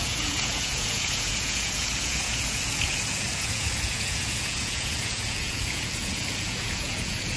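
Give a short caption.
Pond fountain jets spraying and splashing back onto the water: a steady, rain-like hiss of falling water with a low rumble underneath.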